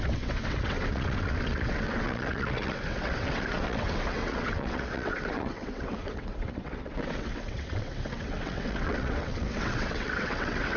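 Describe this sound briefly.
Mountain bike riding down a dirt trail covered in dry leaves: tyres rolling and crunching over the ground, with constant rattling and knocking from the bike as it runs over bumps and roots, over a low rumble of wind on the microphone.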